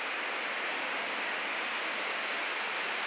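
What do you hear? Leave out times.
Steady, unbroken rush of the 9/11 Memorial reflecting pool's waterfall, water pouring down the pool's walls into the basin.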